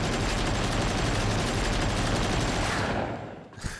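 Long continuous burst of automatic gunfire from a film soundtrack: rapid shots without a break, fading away shortly before the end.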